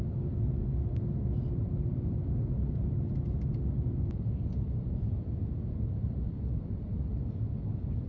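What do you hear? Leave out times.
Steady, low cabin roar of an Airbus A330-300 in flight: engines and airflow.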